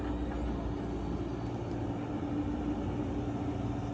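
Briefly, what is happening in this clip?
Caterpillar 312 hydraulic excavator's diesel engine running steadily under load as it works.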